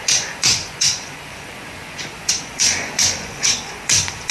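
A small child's hand slapping a glossy wall poster: a string of light, sharp slaps, irregularly spaced, with a pause of about a second and a half in the middle.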